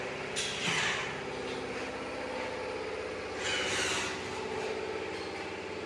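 A steady mechanical hum, like a running electric machine, with short hissing bursts about half a second in, about three and a half seconds in and near the end.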